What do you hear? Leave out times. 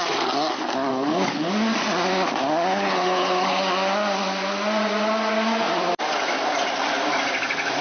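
Volkswagen Polo rally car's engine revving hard on a gravel stage.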